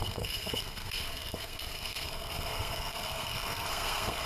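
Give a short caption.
Mountain bike jolting down a rough dirt trail: irregular knocks and rattles from the bike and camera mount as the wheels hit bumps.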